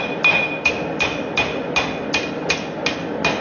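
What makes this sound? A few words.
hammer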